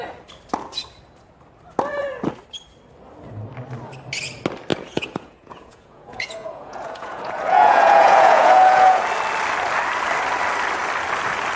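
Tennis rally: a string of sharp racket strikes on the ball, with two short grunts from a player early on. After the point ends, a crowd applauds and cheers loudly for several seconds, and the applause cuts off suddenly near the end.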